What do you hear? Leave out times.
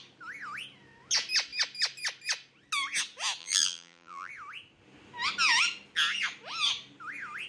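Rose-ringed parakeet calling.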